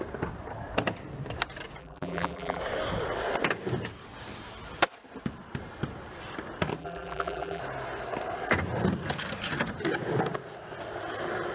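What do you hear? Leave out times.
Skateboard wheels rolling on concrete, broken by sharp clacks of the board popping off the ground and landing tricks.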